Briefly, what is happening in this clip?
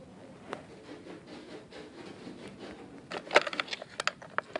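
Plastic toys being handled.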